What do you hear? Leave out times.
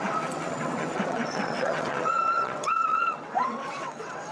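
Sled dogs yipping, whining and barking together.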